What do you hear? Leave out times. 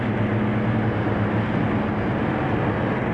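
Three EMD SD45 diesel-electric locomotives, each with a 20-cylinder engine, working hard as they pull a heavy freight up a steep grade: a steady engine sound with a low hum.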